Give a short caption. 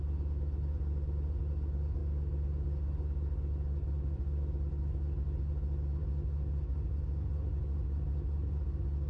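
Pontiac GTO's LS V8 just after a cold start, heard from the driver's seat.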